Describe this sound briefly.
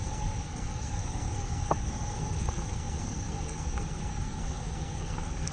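Steady high-pitched chorus of insects over a low rumble, with a few faint ticks.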